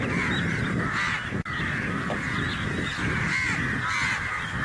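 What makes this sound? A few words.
crow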